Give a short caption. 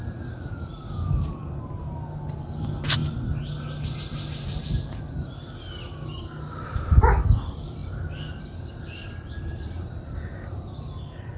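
A siren wailing.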